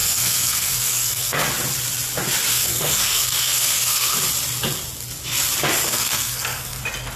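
Sauce sizzling in a hot wok while a metal ladle stirs and scrapes through it, with a few sharp clicks of the ladle against the wok. The sizzle dies down near the end.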